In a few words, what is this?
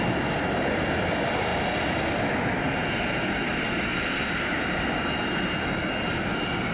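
jet airliner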